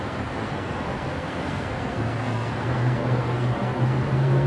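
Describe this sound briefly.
Traffic noise.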